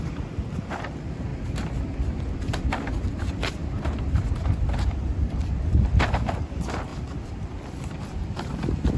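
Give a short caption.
Gusty wind rumbling on the phone's microphone while walking outdoors, with footsteps on asphalt making scattered short clicks.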